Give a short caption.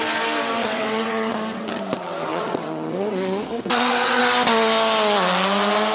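Drift cars sliding at full throttle: engines revving up and down over and over as the throttle is worked through the drift, over the hiss and squeal of spinning, sliding tyres. The sound changes abruptly several times between cars.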